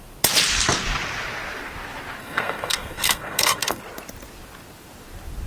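A single rifle shot from a Ruger American Gen II bolt-action rifle in .223 Rem, its report echoing away over about a second. About two seconds later comes a quick run of sharp metallic clicks as the bolt is worked to eject the case and chamber the next round.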